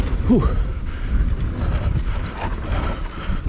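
Electric mountain bike ridden fast down a dry dirt trail: wind buffeting the camera microphone, tyres rolling on loose dirt and the bike rattling over bumps. A short creak rises in pitch about three-quarters of half a second in.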